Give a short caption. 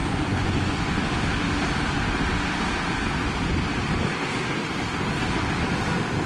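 Heavy diesel earthmoving machinery, bulldozers pushing dirt, running steadily under load.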